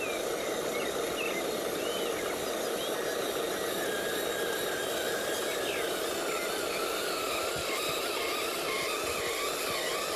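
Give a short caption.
Radio-controlled hydraulic dump truck raising its tipper bed.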